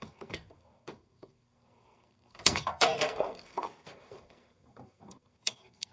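Scattered clicks, knocks and clinks of hand tools and PEX fittings being handled overhead, with a louder clatter about three seconds in.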